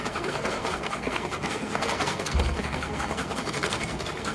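Plastic packet of bacon bits rustling and crackling as it is shaken, the bits scattering onto a dish of iced cinnamon rolls. There is a soft low bump about two and a half seconds in.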